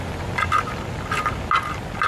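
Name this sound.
cooking utensils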